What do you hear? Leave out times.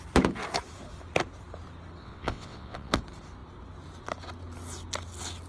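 Fingernails scratching and picking at clear packing tape on a cardboard box, working the tape edge loose: irregular scrapes and sharp clicks against the cardboard.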